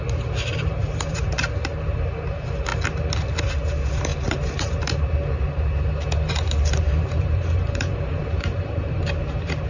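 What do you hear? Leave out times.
Paper and card packaging inserts from an AirPods Pro box being handled and folded: scattered light crinkles, taps and rustles.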